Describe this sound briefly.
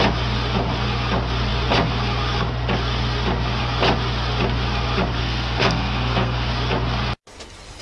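Desktop printer printing.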